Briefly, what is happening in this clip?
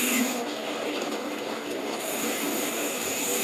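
Metal lathe running with a four-jaw chuck while a carbide-insert turning tool cuts the inside corner of a metal hub, a steady machine hum under the cut.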